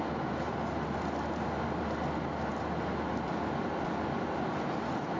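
Steady cruise cabin noise inside a Boeing 737-800 airliner: a constant rush of airflow and engine noise, with a low hum underneath that drops away about three seconds in.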